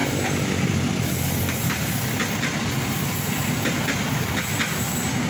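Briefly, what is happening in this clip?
Passenger train coaches rolling past on the rails.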